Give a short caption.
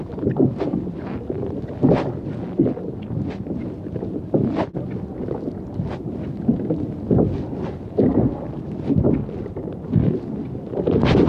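Wind buffeting the microphone and choppy water slapping against a kayak, with irregular short knocks and rustles scattered throughout.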